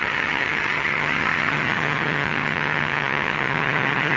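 Steady outdoor background hiss with no distinct event in it.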